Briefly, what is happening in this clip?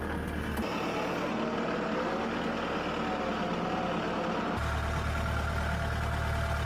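Compact tractor engine running steadily with a low hum while moving round hay bales.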